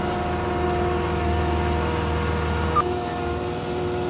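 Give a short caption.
ASV compact track loader's diesel engine running steadily while the machine digs a drainage cutout in mud with its bucket, with a couple of faint clicks.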